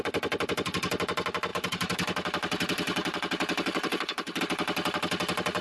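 Hand hammer rapidly tapping a sheet-steel lip that is folded over angle iron, very fast light blows at about a dozen a second, with a brief falter about four seconds in and a sudden stop at the end. The strikes ring metallic as the lip comes down onto the back face of the angle iron.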